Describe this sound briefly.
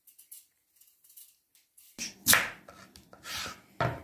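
Kitchen knife cutting peeled red beetroots on a wooden cutting board: irregular knocks of the blade against the board mixed with the wet sound of the knife going through the beet.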